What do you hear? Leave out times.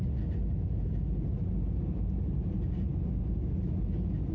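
Steady, loud rumble of an airliner's engines and airflow heard from inside the passenger cabin as the plane comes in to land.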